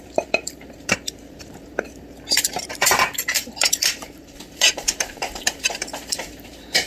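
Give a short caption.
Metal spoon clinking and scraping against a stainless steel food tray during a meal: many short clinks.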